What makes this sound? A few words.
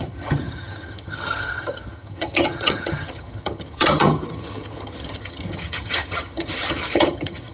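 ratchet wrench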